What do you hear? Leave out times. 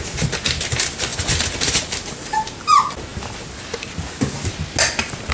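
Four-week-old puppies giving a few short, high whimpers and squeaks over a busy run of quick scratching and clicking, puppy claws pawing at a plywood pen wall.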